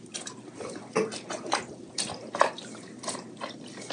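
Small irregular drips and splashes of water against the side of a boat's hull, over a low steady background hum.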